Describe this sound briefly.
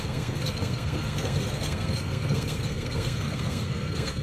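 Heavy truck's diesel engine running steadily under load as the empty truck climbs a rough dirt hill road, heard from inside the cab, with knocks and rattles from the bumpy track.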